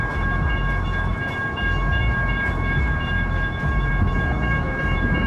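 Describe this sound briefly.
Railroad crossing bells ringing steadily over a low rumble.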